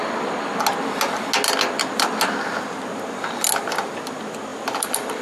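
Irregular light metallic clicks of a ratchet wrench tightening the carburetor mounting bolts on a Champion generator, a few short strokes at a time, with a cluster in the first half and a few single clicks later.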